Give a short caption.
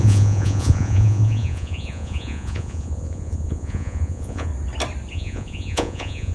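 A few sharp clicks and knocks of metal parts and tools being handled on a Yamaha Kodiak 700 ATV's suspension during reassembly.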